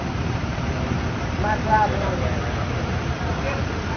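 Steady low rumble of idling vehicle engines, with faint voices talking in the distance about two seconds in.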